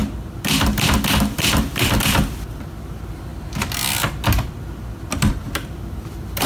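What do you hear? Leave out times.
1947 Royal Quiet De Luxe manual typewriter being typed on, its typebars striking a soft rubber platen.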